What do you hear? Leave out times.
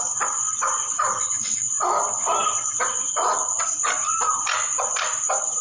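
Chukar partridge calling.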